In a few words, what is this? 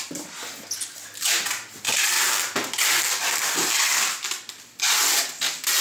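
packing tape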